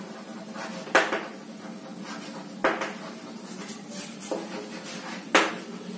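Chalk tapping and scraping on a chalkboard as words are written: about five sharp taps, a second or so apart, over a steady low hum.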